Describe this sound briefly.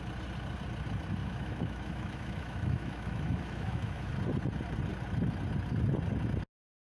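Wind buffeting the microphone over a steady mechanical hum.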